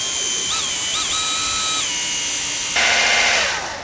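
Handheld power drill running a small bit into a broken steel exhaust stud in a motorcycle cylinder head, drilling a pilot hole. The motor whine holds steady, its pitch wavering briefly twice as the bit loads up, shifts again later, and stops near the end.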